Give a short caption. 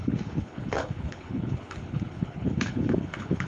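Steady rumble of an electric fan, with several short sharp clicks and taps as small makeup items and hands are handled.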